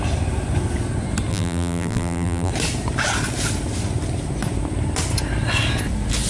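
Machete chopping into a green coconut: four sharp knocks spread over a few seconds, with brief scraping between them, over a steady low rumble.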